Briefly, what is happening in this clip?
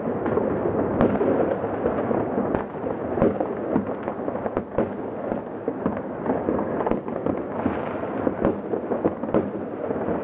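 New Year's Eve fireworks going off all around: a continuous din of bangs and crackling firecrackers with many sharp reports.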